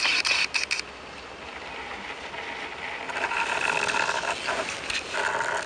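A camera's lens motor whirring in two spells, a longer one around the middle and a short one near the end, with scraping handling noises in the first second.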